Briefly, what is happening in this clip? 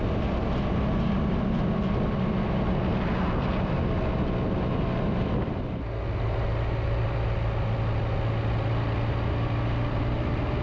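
Triumph Tiger 1200 motorcycle's three-cylinder engine running steadily under way up a climbing mountain road.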